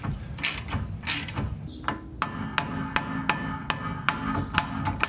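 A wrench works the centre bolt of a gear puller on a BMW E30's rear hub. From about two and a half seconds in come sharp metal hammer blows, about three a second and ringing, as the hub's drive flange is knocked out of the rear wheel bearing.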